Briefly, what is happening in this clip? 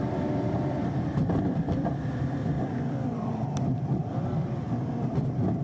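Vehicle driving along a road, heard from inside the cabin.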